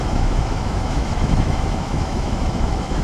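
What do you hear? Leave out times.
Suzuki Gixxer SF 250 single-cylinder motorcycle riding along a road, its engine running under a heavy rush of wind over the helmet-mounted microphone.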